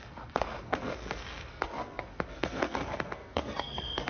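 Firecrackers and fireworks going off in rapid, irregular bangs, several a second, over a steady low rumble.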